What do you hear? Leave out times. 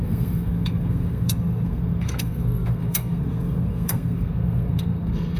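Light metallic clicks and clinks of hand tools working on a Mack MP8 diesel engine's exposed rocker arms and injectors, scattered through.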